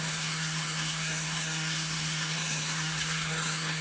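Small electric motor whirring steadily at speed as it spins a colour disc.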